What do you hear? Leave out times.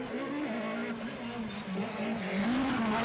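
Peugeot 306 Maxi rally car's naturally aspirated four-cylinder engine at full race effort.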